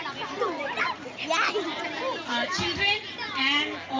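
Many children's voices chattering at once, overlapping and unclear.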